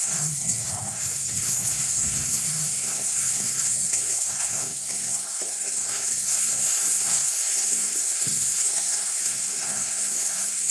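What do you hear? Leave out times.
Grated onion and whole spices sizzling steadily in hot oil in a kadai, with a spatula stirring through the masala against the pan.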